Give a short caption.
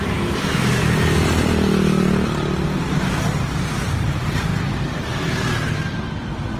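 Steady road traffic passing.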